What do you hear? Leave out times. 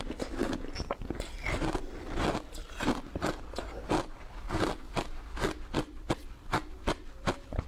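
Shaved ice mixed with passion fruit pulp being chewed close to the microphone.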